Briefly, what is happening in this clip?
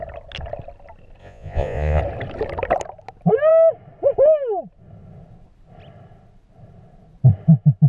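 Underwater sound of a diver breathing through the mouthpiece: a low bubbling gurgle throughout.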